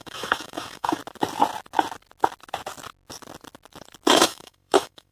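Boilies rustling and clicking as they are scooped into a baiting catapult's pouch, then one sharp snap as the catapult is fired about four seconds in, with a second, shorter snap just before five seconds.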